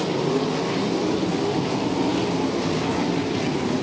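A field of USAC wingless sprint cars running hard on a dirt oval, their V8 engines blending into a steady, wavering drone as the race restarts under green.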